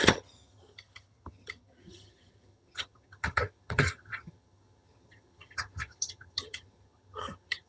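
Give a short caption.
Scattered sharp clicks and light taps of small hand tools and parts being handled on a circuit board and workbench.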